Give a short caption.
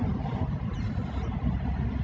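Steady low rumble of road and engine noise from a moving vehicle.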